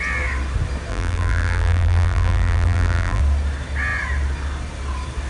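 Three short bird calls in the background, the first right at the start and the others about a second and a half and four seconds in, over a low rumble that swells in the middle.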